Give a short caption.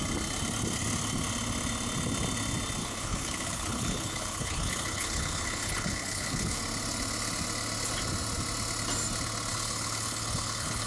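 Farm tractor's diesel engine running steadily while it pulls and drives a trailed bale wrapper.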